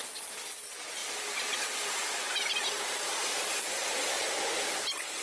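Double-stack intermodal freight train rolling past, its steel wheels on the rails making a steady rushing noise, with brief high squeals now and then.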